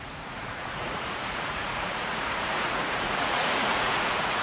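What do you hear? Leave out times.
Small ocean waves breaking and washing up a sandy beach.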